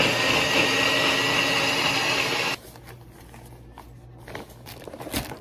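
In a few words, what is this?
blender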